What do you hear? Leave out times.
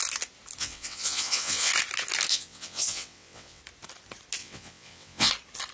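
Plastic wrapper of a surprise egg crinkling and tearing in irregular bursts as it is peeled off a yellow plastic egg capsule.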